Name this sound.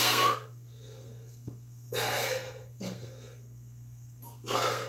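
breathing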